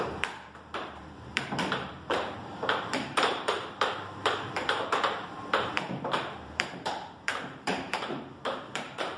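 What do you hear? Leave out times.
Air hockey puck clacking against the mallets and the table's rails in a fast rally.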